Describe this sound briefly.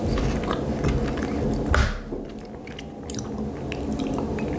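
Close-miked chewing of a mouthful of sushi roll.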